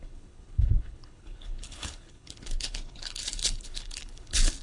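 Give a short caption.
Foil wrapper of a Bowman Chrome jumbo card pack being torn open by hand and crinkled as the cards are pulled out, in a run of crackling rips.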